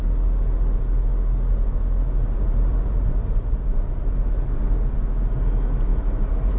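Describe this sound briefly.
A car driving at steady speed: a continuous low rumble of road and engine noise.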